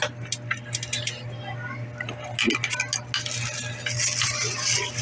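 Small metal clicks and clinks from an adjustable wrench and the steel nosepieces of a hand rivet gun as a nosepiece is unscrewed and swapped, with a busier rattle in the second half.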